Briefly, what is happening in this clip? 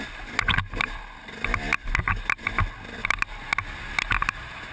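KTM 250 EXC two-stroke enduro motorcycle ridden over rough dirt trails, heard through a helmet-mounted camera. The engine runs under wind buffeting and constant knocks and rattles from the bumps, easing off in a couple of quieter stretches.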